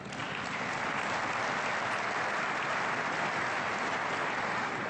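Applause from a large assembly, rising quickly in the first second, holding steady, and easing slightly near the end.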